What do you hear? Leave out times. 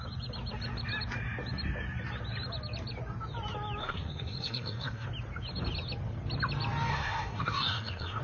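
Hen clucking with her chicks peeping from under her wings.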